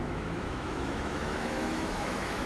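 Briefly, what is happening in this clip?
Road traffic on a city street.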